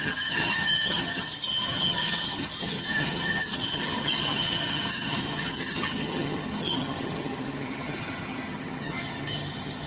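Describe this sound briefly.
Pesa tram's steel wheels squealing in a steady, high-pitched squeal as the tram takes the curving junction track, over a low rumble of its running gear.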